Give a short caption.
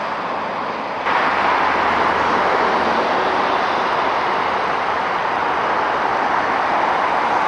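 A fire truck working.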